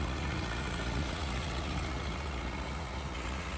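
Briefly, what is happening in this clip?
Tractor diesel engine running steadily at a constant speed, driving a shaft-powered wheat thresher, with the thresher's dense rushing noise over the engine.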